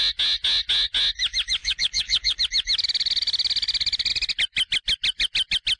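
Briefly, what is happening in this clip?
Songbird singing loud, very fast high-pitched trills, cut off abruptly a few times by short silences.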